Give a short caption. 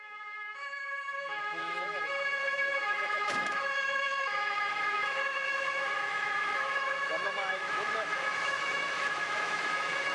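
A loud, steady tone of several pitches sounding together, held throughout like a whistle or horn.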